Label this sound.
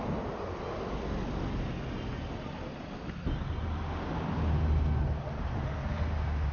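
traffic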